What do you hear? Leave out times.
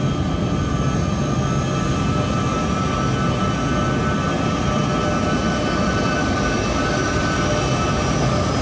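Boeing C-17 Globemaster III's four turbofan jet engines running with a steady rush.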